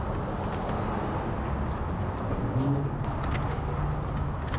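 Steady rumble of a car on the move: road and engine noise with a low hum that grows a little stronger about halfway through.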